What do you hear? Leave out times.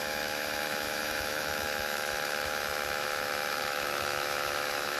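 Makita DHR171 18V cordless rotary hammer drilling into a concrete block, running steadily under load.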